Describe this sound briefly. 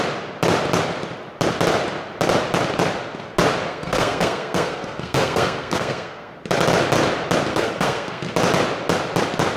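Professional fireworks display.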